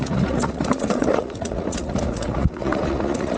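Mountain bike rolling fast down a rough dirt trail, its parts clattering and ticking over the bumps, with a heavy thump about two and a half seconds in.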